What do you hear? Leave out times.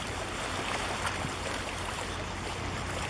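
Steady rushing noise of wind and water with a low, steady hum underneath.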